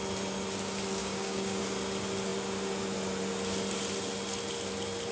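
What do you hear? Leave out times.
Hoover WindTunnel T-Series Purely Clean upright vacuum running at full speed, a steady motor hum under a loud rush of air. Now and then there are brief rattles as sunflower seeds and shredded paper are sucked up.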